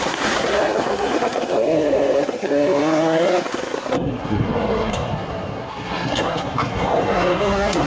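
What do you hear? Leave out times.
Ford rally cars (Fiesta and Ka) passing one after another on a gravel forest stage. Their engines rev hard, rising and falling in pitch through gear changes and lifts, while the tyres work on loose gravel.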